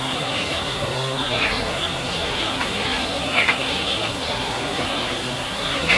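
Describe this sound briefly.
Outdoor ambience with birds calling: several short chirps.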